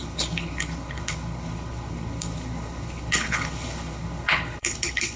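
Raw egg going into a ceramic bowl with faint soft handling sounds, then a fork beating it, clinking quickly against the bowl near the end.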